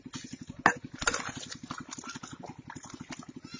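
A small engine putters with a fast, even beat, while a metal bowl knocks and scrapes against mud and fish in a hole. The loudest knock comes about half a second in, followed by a wet scrape.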